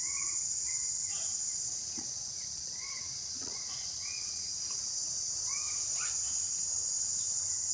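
Steady high-pitched drone of an insect chorus, with faint short chirps recurring every second or so.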